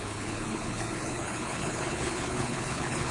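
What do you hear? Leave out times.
Countertop blender running steadily, its motor puréeing a thick walnut sauce (nogada).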